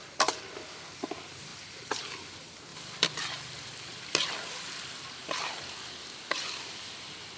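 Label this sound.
wok stirring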